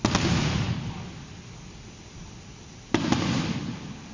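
Two aerial firework shell bursts about three seconds apart, each a sharp bang followed by a rumble lasting about a second.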